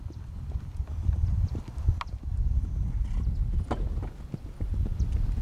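Hoofbeats of a pinto mare cantering on arena sand: repeating dull thuds with a couple of sharp clicks.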